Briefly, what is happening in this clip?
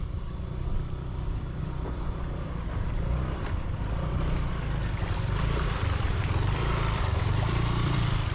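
Motorcycle engine running as it rides along a road.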